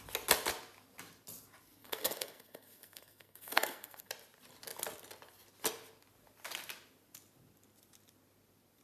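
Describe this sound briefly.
Hands handling and opening plastic blister packs of stationery: crinkling and crackling plastic with irregular sharp clicks and taps.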